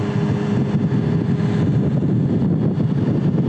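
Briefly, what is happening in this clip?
A vehicle's engine running steadily while driving, over wind and road noise.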